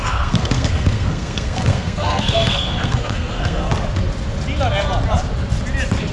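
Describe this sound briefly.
A basketball bouncing on a hard court as it is dribbled and passed, with many short knocks, amid players' shouting voices.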